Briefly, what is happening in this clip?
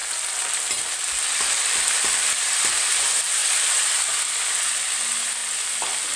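Onions and freshly added chopped tomatoes sizzling in hot oil in a steel kadhai, stirred with a steel spatula.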